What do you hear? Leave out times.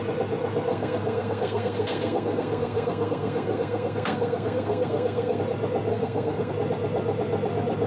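Kumamoto City Tram 8800-type streetcar running slowly, heard from inside the car: a steady, even mechanical hum that does not rise or fall.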